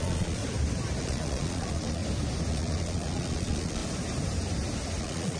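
Steady, loud rush of a waterfall.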